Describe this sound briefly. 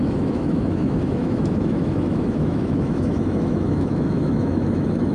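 Steady cabin noise of an Airbus A320-family jet airliner in cruise, the engines and rushing airflow heard from inside the cabin.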